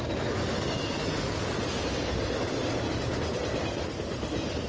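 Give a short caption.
CSX intermodal freight train's double-stack container cars and trailer flatcars rolling past: a steady, loud rumble with the rhythmic clatter of wheels on the rails.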